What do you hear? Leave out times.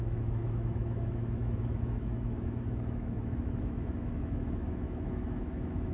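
Range Rover cruising at highway speed, heard from inside the cabin: a steady drone of engine and road noise.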